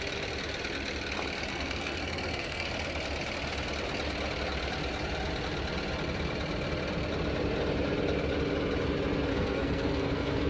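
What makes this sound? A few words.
truck engine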